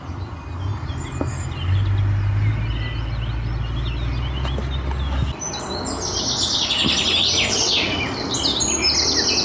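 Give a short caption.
Wild songbirds singing and chirping over outdoor ambience.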